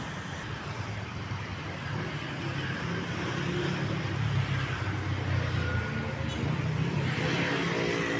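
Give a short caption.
Urban street traffic: the steady low rumble of motor vehicle engines, with motorbikes and cars passing.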